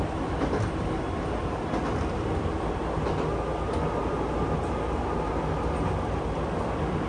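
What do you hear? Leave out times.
Electric train running along the line, heard from inside the front cab: a steady rumble of wheels on the rails, with occasional short clicks over the rail joints.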